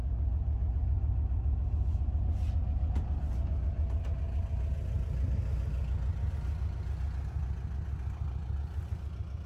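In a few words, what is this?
van engine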